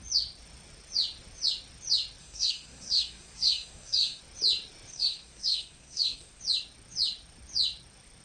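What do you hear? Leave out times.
Baby chicks peeping.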